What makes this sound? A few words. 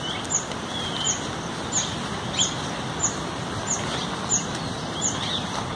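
bird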